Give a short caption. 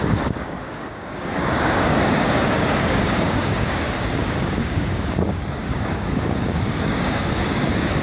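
Surf breaking on the beach with wind on the microphone.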